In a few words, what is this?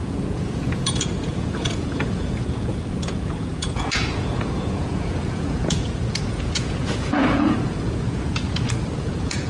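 ratchet wrench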